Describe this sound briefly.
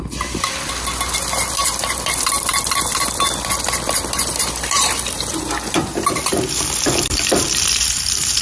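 Eggs sizzling as they fry in hot oil in a nonstick pan, with clicks of a plastic spatula against the pan.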